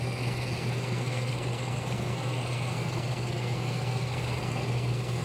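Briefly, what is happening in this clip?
AG120 rice combine harvester running steadily, its engine and machinery making a constant low hum that holds the same pitch and loudness throughout.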